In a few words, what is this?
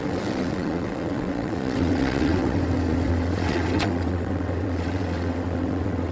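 tractor mower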